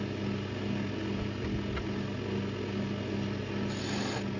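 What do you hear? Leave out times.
Wood lathe running with a steady motor hum while a turning gouge cuts a spinning mahogany blank, a rasping hiss of shavings that rises and falls as the tool moves along the wood.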